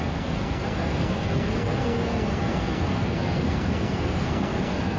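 Steady low rumble and rush on the open deck of a moving ferry: wind on the microphone over the ship's engine and the water along the hull.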